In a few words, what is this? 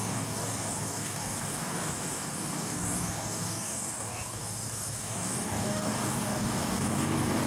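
pickup truck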